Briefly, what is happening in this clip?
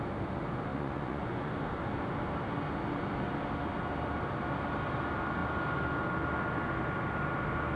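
A USAF VC-32A (Boeing 757) taxiing on its twin Pratt & Whitney PW2040 turbofans, a steady jet rumble and hiss.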